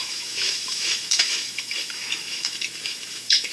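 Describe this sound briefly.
Chewing a mouthful of crunchy aloo bhujia, fried potato-and-chickpea noodles: irregular small crunches.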